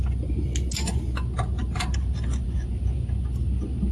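Irregular small metallic clicks and taps as copper tubing is worked into a filter drier's fitting, over a steady low rumble.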